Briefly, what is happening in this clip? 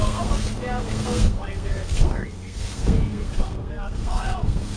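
Inflatable boat's outboard motor running under way, its engine note stepping up and down several times. Wind buffets the microphone, water rushes past, and there are occasional thumps as the hull meets the chop.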